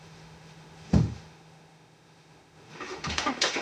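A single sharp knock on the plywood speaker enclosure about a second in, followed near the end by a run of small clicks and rustling as hands work inside the box.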